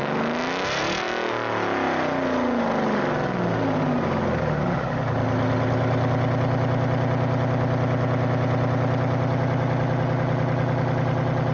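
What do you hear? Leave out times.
Detroit Diesel 6-71 two-stroke inline-six in a Ford L9000 truck running loud and steady under load on a hill climb, heard from inside the cab.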